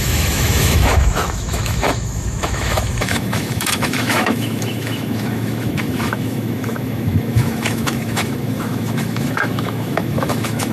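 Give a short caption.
Dry pine-needle tinder crackling and rustling in the hands as a glowing char-cloth ember is worked into it.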